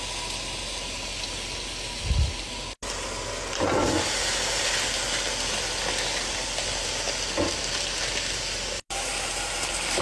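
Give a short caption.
Ground beef sizzling in a hot pot, with a wooden spatula knocking and scraping against the pot as the meat is broken up.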